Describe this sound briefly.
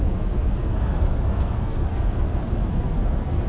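Scania R450 articulated lorry driving at a steady pace: a steady low drone of its 13-litre straight-six diesel engine and road noise, with no marked changes.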